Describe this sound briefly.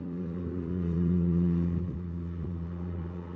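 Cessna 208 Caravan single-engine turboprop climbing out after take-off and passing the listener.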